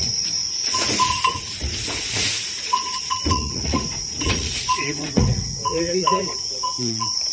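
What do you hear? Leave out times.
Insects chirring steadily on one high pitch, with irregular knocks and shuffles as cattle shift their hooves on the truck bed.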